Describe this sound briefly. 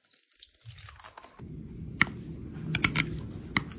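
Kitchen food-preparation sounds.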